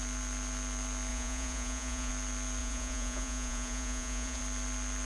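Steady electrical mains hum with an even hiss and a few thin steady tones, unchanging throughout.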